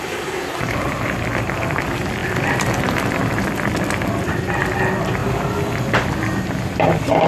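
Chicken simmering in coconut cream in a frying pan: a steady light bubbling and fine crackle. Near the end come two brief louder noises.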